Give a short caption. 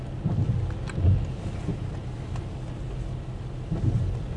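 Rain pattering on a car's roof and windshield, heard from inside the car as a steady hiss, with a few low rumbles coming and going.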